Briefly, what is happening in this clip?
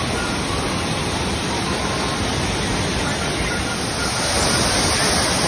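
Waterfall rushing.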